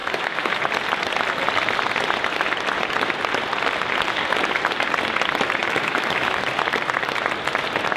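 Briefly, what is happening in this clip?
A large indoor audience applauding steadily.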